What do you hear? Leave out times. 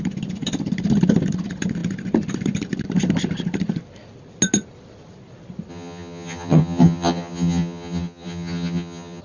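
Kitchen handling sounds.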